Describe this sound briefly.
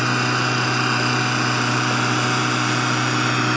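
John Deere 450H crawler dozer's diesel engine running with a steady, even drone as it knocks down trees.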